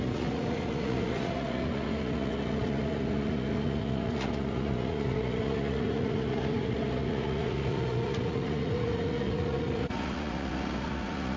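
Diesel engine of a tracked Softrak biomass harvester running steadily under load, heard loud from inside its cab, its drone drifting slightly in pitch. About nine and a half seconds in, the sound cuts to the machine running, heard from outside.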